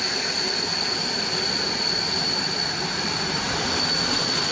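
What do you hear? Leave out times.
PKP Class EP07 electric locomotive and its passenger coaches passing along the platform track. The rumble builds as the train comes close.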